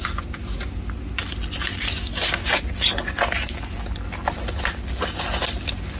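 Paper banknotes rustling and flicking as a stack of bills is shuffled and counted by hand, in faint irregular crackles.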